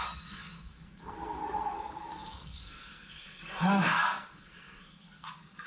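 A man's wordless vocal sounds: a drawn-out moan from about one to two and a half seconds in, then a short, loud cry about four seconds in.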